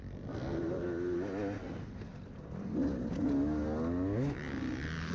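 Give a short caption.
Dirt bike engine revving up and down over and over as it is ridden off-road.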